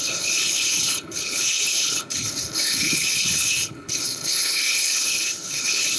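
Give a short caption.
A bent-shaft hollowing tool cutting inside the neck of a wooden vase spinning on a wood lathe: a harsh scraping hiss in repeated passes, broken by short gaps as the tool is eased off and fed in again. The lathe hums steadily underneath.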